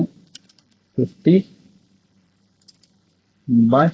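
A few light computer keyboard keystrokes, a short run about half a second in and a couple more near three seconds, between short bits of a man's voice.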